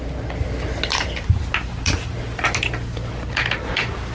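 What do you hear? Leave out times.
Hollow plastic shape-sorter blocks and bucket being handled by a baby.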